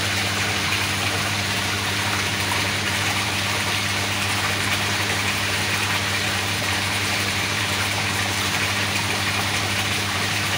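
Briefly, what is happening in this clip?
Steady rush and splash of moving water in a koi tank, over a constant low hum from the tank's pump or aeration equipment.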